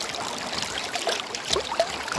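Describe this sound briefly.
Shallow glacial river flowing over a rocky bed: a steady wash of water with several swells of louder splashing.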